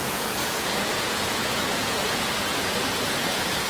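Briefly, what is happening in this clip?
Small creek waterfall pouring down between boulders: a steady rushing hiss of falling, splashing water.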